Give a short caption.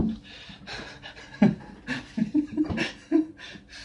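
A man gasping and panting hard as he is choked, with short ragged breaths and scuffling.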